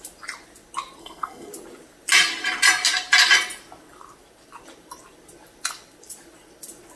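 Close-miked chewing of a mouthful of grits, with small wet mouth clicks and a fork clicking on a glass plate. The sound is busiest about two to three and a half seconds in.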